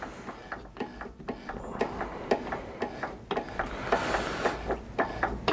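Irregular light clicks and ticks as the lathe chuck is turned by hand, backing the threading die off the freshly cut thread on a 12 mm steel bar.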